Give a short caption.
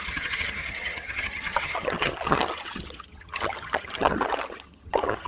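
Lake water splashing and lapping close by, in small irregular strokes.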